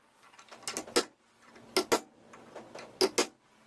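Sharp metallic clicks, mostly in pairs about once a second, as the teeth of a cheap bimetal hole saw are bent outward one by one to widen its cut.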